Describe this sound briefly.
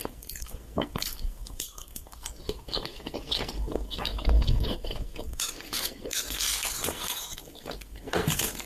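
Close-miked chewing of carrot halwa, with a stainless-steel spoon clinking and scraping against a steel bowl in short, sharp clicks.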